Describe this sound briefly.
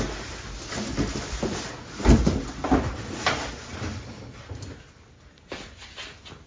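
Large cardboard shipping boxes being opened and handled.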